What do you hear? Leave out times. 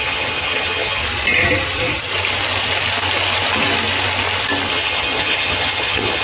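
Pork and fermented bamboo shoot sizzling in a wok with a little water added for gravy. A slotted metal spatula scrapes and taps against the pan as the food is stirred.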